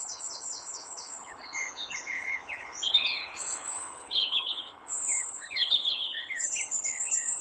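Birds calling and singing: a quick even run of high chirps, then assorted short whistled and chirping calls from several birds, over a faint steady hiss.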